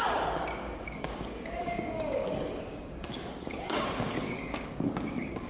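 Badminton rally on an indoor court: sharp racket strikes on the shuttlecock, several in all, the loudest about four seconds in, with shoes squeaking on the court floor between them.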